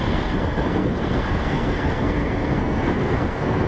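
Steady, loud wind rush and road rumble of a Lifan KPR 165 motorcycle ridden at highway speed, with wind buffeting the microphone and the single-cylinder engine running underneath.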